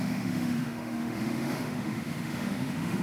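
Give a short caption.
Ultra4 rock-crawler race buggies' engines running and revving unevenly at low speed as they crawl over boulders.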